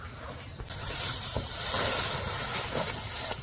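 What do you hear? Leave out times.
Steady, high-pitched insect chorus, a continuous even buzz. A few brief, faint rustling noises come through now and then.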